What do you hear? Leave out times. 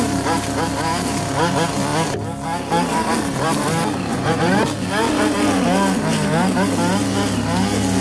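Stihl petrol string trimmer running at high revs, its line cutting long grass and weeds, the engine note wavering as the throttle is worked.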